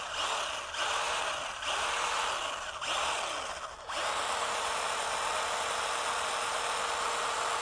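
Craftsman 20V 6-inch cordless pruning chainsaw running free with no load. Its motor and chain spin up and slow down in five short trigger bursts, then run steadily from about four seconds in. The bar and chain have just been hand-oiled, and the chain is run to spread the oil around the bar and sprocket.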